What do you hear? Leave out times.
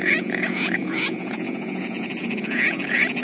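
Frogs calling in a flooded rice paddy at night. A dense, continuous low chorus runs underneath.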